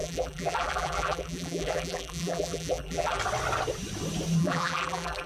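A woman's muffled moans and strained breaths through a tape gag, coming in quick short bursts, with one longer, lower moan about four and a half seconds in.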